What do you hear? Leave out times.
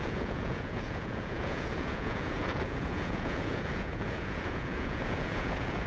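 Loud, steady wind buffeting the microphone of a camera mounted outside a moving vehicle, with road noise underneath.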